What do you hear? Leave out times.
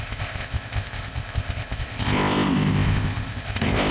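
Ducati Sport 1000's air-cooled 90-degree V-twin running through an AELLA titanium full exhaust system.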